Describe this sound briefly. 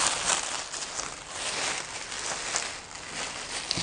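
Plastic packaging bag crinkling and rustling in irregular bursts as it is pulled off a newly unboxed 3D printer.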